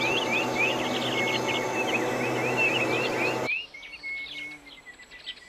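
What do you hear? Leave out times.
Songbirds chirping and trilling in quick repeated phrases.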